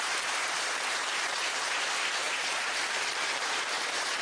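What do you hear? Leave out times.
Audience applauding, steady and dense.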